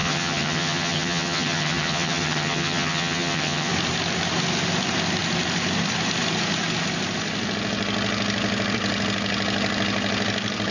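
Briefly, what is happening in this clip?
1931 Gleaner combine running, its Ford Model A four-cylinder engine driving the threshing works and pickup header with a steady mechanical clatter.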